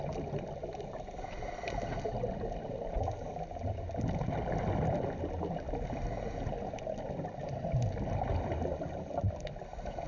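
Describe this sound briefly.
Scuba diver's regulator breathing heard underwater.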